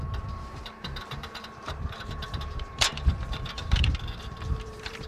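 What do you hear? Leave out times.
A few sharp clicks and knocks from a caravan awning's support leg being unclipped from the awning fascia and swung down into place.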